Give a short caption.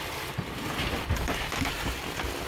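A few short, sharp knocks and clatters with light rustling from objects being handled in bins and drawers.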